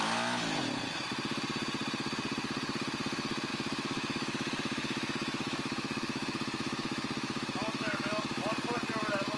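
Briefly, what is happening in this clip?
BMW G450X dirt bike's single-cylinder engine revving up and down over and over as the bike climbs a rutted gully.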